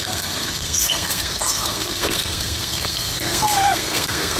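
Long-tailed macaques feeding, with faint scattered high squeaks and chirps and a short call about three and a half seconds in. A single sharp knock comes shortly before the end.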